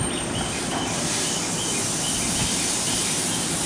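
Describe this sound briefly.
Wind buffeting the microphone with a heavy, uneven rumble, over the steady running noise of a JR 209 series electric commuter train standing at the platform.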